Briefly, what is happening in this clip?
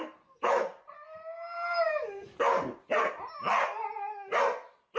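A boxer and a husky vocalising back and forth.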